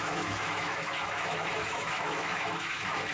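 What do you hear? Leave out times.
A steady rushing noise, like running water or a fan, with a faint low hum underneath.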